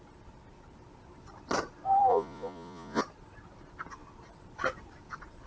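Tennis ball struck by rackets in a baseline rally: four sharp pops about a second and a half apart, the first the loudest.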